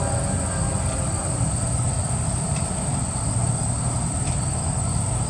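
A steady, high-pitched chorus of insects singing, with a low rumble underneath.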